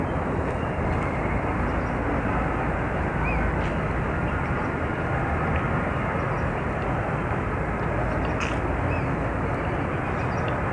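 Steady outdoor background noise, a rumble and hiss heavy in the low end, with a couple of faint bird chirps.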